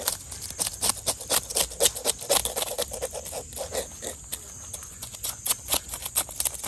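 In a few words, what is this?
fish scaler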